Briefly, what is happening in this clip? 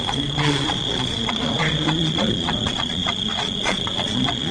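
Footsteps of a group of people walking in single file along a concrete corridor.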